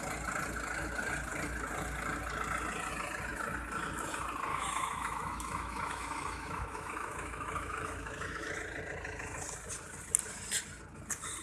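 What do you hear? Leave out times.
Diesel farm tractor engine running steadily as it pulls a heavily overloaded sugarcane trolley.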